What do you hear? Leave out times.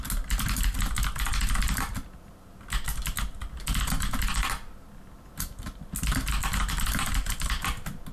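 Typing on a computer keyboard.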